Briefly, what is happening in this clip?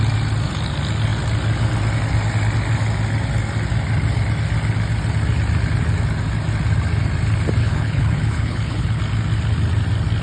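Allis-Chalmers WD45 tractor engine running steadily while pulling a #7 sickle-bar mower through hay.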